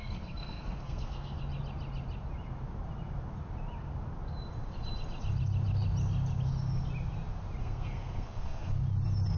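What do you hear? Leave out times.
Outdoor ambience: small birds chirping and trilling again and again over a steady low rumble.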